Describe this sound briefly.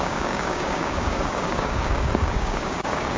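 Rain falling steadily onto a flooded street, a continuous hiss of drops spattering on the standing water.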